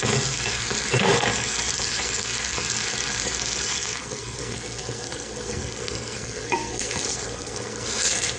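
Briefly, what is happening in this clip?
Rice and chicken simmering in broth in a granite-coated pot: a steady sizzling hiss.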